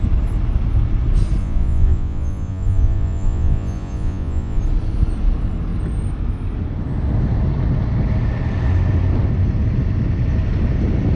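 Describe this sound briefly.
Heavy diesel logging trucks passing on the road with engine and tyre noise and other traffic.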